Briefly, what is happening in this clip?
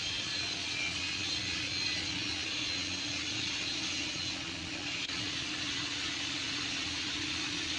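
Steam hissing steadily from the standing 0-6-0 saddle tank locomotive NCB No. 7 Wimblebury, escaping low around its cylinders, with a steady low hum underneath.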